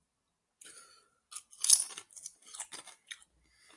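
Doritos tortilla chips crunching as they are chewed: a run of crisp crackles from about a second in, loudest near the middle, fading out shortly before the end.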